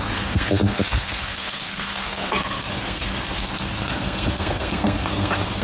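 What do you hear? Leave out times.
Onion and crab sticks sizzling in a frying pan, with the scrape and clicks of a wooden spatula turning them.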